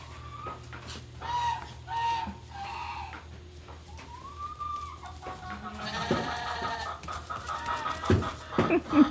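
Young goat kids bleating: several short, high calls in the first half, then a busier, louder run of overlapping bleats from about five and a half seconds in.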